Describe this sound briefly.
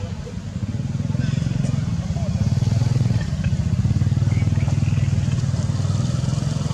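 A steady, low engine drone, like a motor vehicle running nearby.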